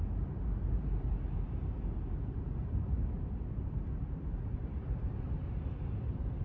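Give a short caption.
Steady road noise heard inside a moving car's cabin: a low rumble of tyres and engine.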